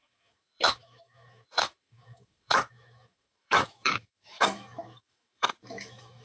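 A series of short, sharp clicks or taps, roughly one a second, with a faint low hum coming and going between them.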